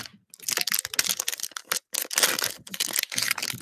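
Foil wrapper of a trading-card pack crinkling and tearing as it is ripped open by hand, in quick bursts of crackle with short pauses just after the start and about halfway through.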